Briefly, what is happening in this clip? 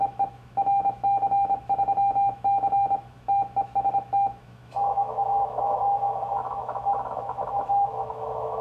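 Morse code on a 40 m ham transceiver: the operator's own CQ call keyed out as a steady sidetone beep. It alternates with spells of receiver hiss in which fainter Morse signals from other stations come through.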